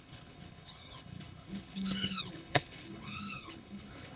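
Young kittens mewing: four short, high-pitched meows, each rising and falling in pitch, about one a second. A single sharp click sounds between the second and third meow.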